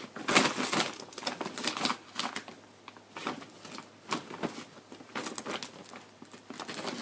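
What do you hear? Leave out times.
A cat pouncing into and wrestling with a gift bag.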